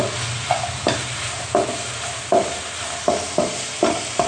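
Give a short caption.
Plastic spatula scraping and tapping against a nonstick frying pan, stirring sliced green bell peppers that are half-frying in a little oil.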